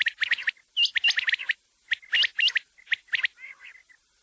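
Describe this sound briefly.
Common quail calling loudly, male and female calls mixed: rapid, repeated high chirping notes in quick clusters with short pauses. It is a quail-call recording played to lure quail in for hunting.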